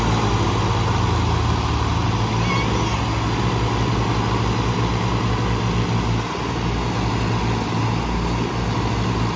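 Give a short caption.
Diesel tractor engine running loud and steady.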